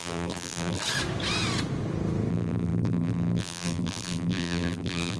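Cordless impact driver with a socket spinning nuts off the cylinder head of a Honda Scoopy engine. It runs in short bursts, each with a rising whine: four about half a second apart, a pause, then four more from about three and a half seconds in.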